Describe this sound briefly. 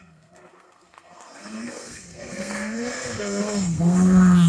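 A hatchback rally car approaches and passes at speed on wet tarmac, its engine revving hard with the pitch rising and dipping through the corner.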